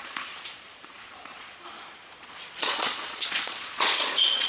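Tennis ball struck by rackets: a sharp pop nearly three seconds in, followed by two more impacts in quick succession, then a brief high squeak, typical of a tennis shoe on a hard court, near the end.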